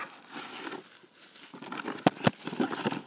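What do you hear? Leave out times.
Cardboard box flaps and plastic packing wrap crinkling and rustling as they are handled.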